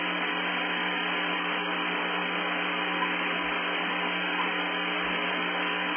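Steady electrical mains-type hum under a constant hiss, unchanging throughout: the noise floor of the recording, with no other sound.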